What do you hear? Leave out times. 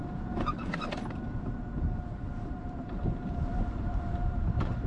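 A car driving on a rough road: steady low road and engine rumble with scattered knocks and rattles over bumps.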